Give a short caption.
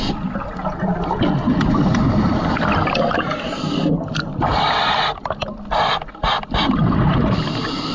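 Scuba diver breathing through a regulator underwater.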